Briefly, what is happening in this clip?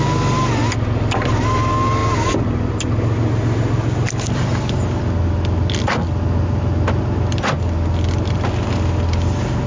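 Porsche 911's air-cooled flat-six idling steadily, heard from inside the cabin.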